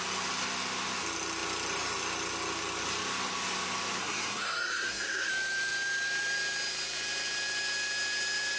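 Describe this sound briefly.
Engine on a drain-jetter truck running steadily.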